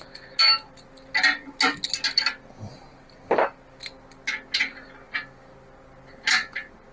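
Scattered metallic clicks and clinks of hand tools and fasteners on a classic VW Beetle steel front axle beam as the centre grub screws and their locking nuts are worked loose.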